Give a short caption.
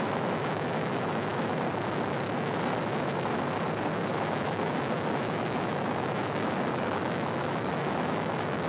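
Steady cabin noise of a Boeing 777 airliner in flight, heard inside the cabin at a window seat: an even, loud rush of engine and airflow noise with a low hum beneath it.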